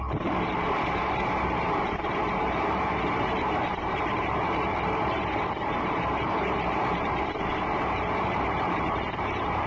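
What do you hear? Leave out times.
Turbonique Model 12T monopropellant thrust engine firing on a static test stand, its high-velocity exhaust jet discharging straight into the open air with no thrust-augmenting ejector.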